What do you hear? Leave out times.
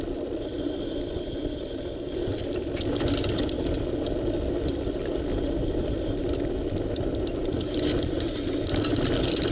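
Mountain bike rolling along a dirt singletrack, heard from a camera mounted over the front tyre: wind rushing over the microphone, the tyre rumbling on the dirt and the bike rattling over bumps.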